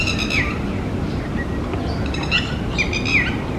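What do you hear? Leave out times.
Red-wattled lapwing giving shrill alarm calls.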